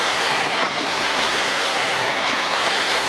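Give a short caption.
Sea surf breaking on a sandy beach: a dense, steady rushing hiss with wind on the microphone.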